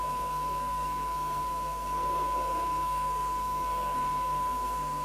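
Steady 1 kHz test tone with faint hiss, the audio of the Barracuda GT868 CB radio's receiver picking up a weak tone-modulated signal from a signal generator during SINAD alignment. The hiss gets slightly louder about two seconds in.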